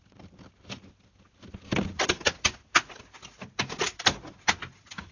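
Thin plastic bucket lid being cut through with a utility knife and handled, giving sharp clicks and cracks, sparse at first and coming thick and loud from about halfway through.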